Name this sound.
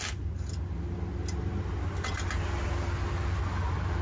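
impact wrench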